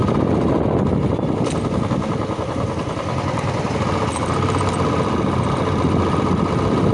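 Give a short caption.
Royal Enfield motorcycle running steadily while being ridden, its engine under a dense rush of wind and road noise.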